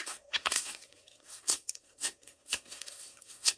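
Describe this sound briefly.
Glossy slime squeezed and kneaded by hand, giving a dense, irregular run of sharp clicks, crackles and pops.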